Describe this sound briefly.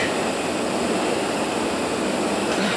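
Steady air noise of fans or air conditioning in a large gym.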